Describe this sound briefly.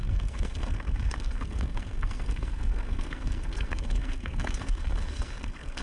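Mountain bike rolling over loose, rocky singletrack: a steady low rumble on the camera microphone, with frequent short clicks and rattles from the tyres and bike on stones.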